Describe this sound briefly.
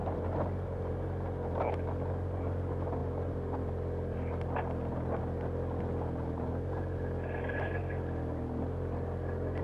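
ATV engine idling steadily at a constant pitch, with a few light knocks and clicks over it.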